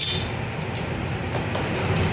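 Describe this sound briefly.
Metal spoon knocking and scraping against a stainless-steel mesh sieve as semolina and gram flour are pushed through.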